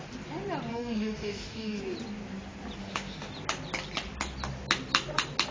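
Young children's voices in high, gliding babble, then a run of about ten sharp clicking taps, roughly four a second, as small containers and lids are knocked about on the concrete.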